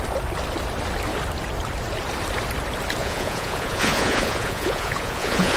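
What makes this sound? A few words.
stream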